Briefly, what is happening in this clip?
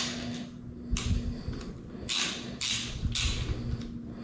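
Hand tool tightening the clamp bolts of the brake lever and controls on an electric dirt bike's handlebar: a string of about nine short scraping strokes at an uneven pace.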